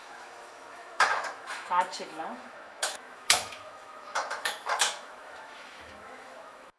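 Stainless steel pan clanking against the grate of a gas stove as it is moved and set on the burner, with sharp clicks as the burner is lit by a hand-held lighter. Several separate knocks, a cluster of them about a second apart in the middle.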